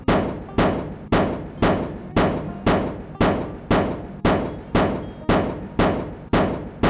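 Hammer blows on metal in a steady rhythm, about two strikes a second, each with a short ring.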